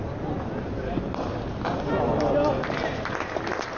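A cricket bat striking the ball once, a single sharp crack about one and a half seconds in, as the batter plays a cover drive. Scattered light applause and faint voices from a sparse crowd follow.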